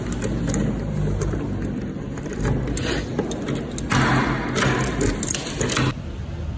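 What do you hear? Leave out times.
Keys on a keyring jangling as a key is worked into a stainless-steel doorknob lock and turned to unlock the door.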